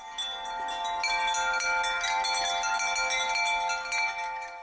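Wind chimes ringing, with many bell-like metal tones sounding over each other and struck again at irregular moments. It fades in at the start and cuts off suddenly at the end.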